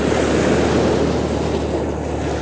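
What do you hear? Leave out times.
Small sea waves washing in and foaming over shore rocks.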